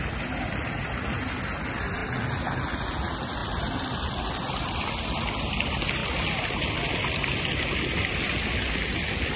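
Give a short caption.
Small plaza fountain splashing into its basin.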